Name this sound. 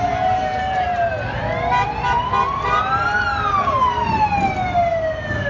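siren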